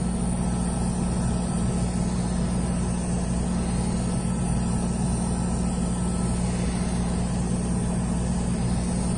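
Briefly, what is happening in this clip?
Steady electric motor hum with a strong low drone and constant hiss from a hobby airbrush painting setup (spray booth extractor fan and air compressor) running while grey primer surfacer is airbrushed.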